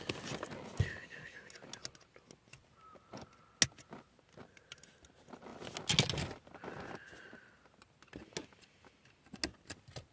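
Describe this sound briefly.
Small hard-plastic model-kit parts handled and pressed together by hand: scattered light clicks and short clatters as pieces snap into place.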